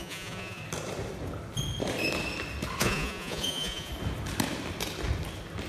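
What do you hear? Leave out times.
Sneaker squeaks and scattered thuds of footsteps on a sports-hall floor, echoing in the hall.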